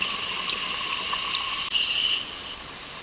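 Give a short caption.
Scuba diver breathing underwater through a regulator.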